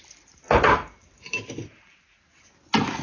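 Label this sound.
spoon stirring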